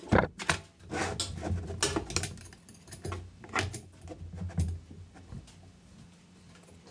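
Hand tools and metal fittings clicking and knocking while a battery is fitted and its terminals fastened: an irregular run of sharp metallic clicks, the loudest about half a second in, growing sparser in the second half.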